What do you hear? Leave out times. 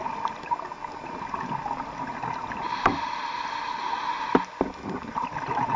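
Underwater sound of a scuba dive: steady bubbling and crackling.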